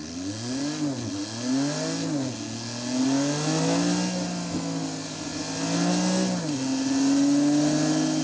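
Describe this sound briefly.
Seat Ibiza car engine rising and falling in pitch as it pulls through the gears, with tyre and road noise.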